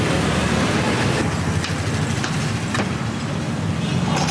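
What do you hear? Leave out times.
Steady, loud street traffic noise with a low hum of passing vehicles.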